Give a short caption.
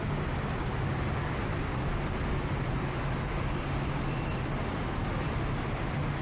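Steady road traffic noise from the expressway beneath the bridge: a continuous rush with a low hum underneath.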